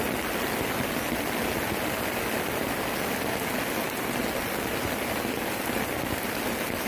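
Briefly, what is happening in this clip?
Steady rain falling, with a dense run of individual drop hits.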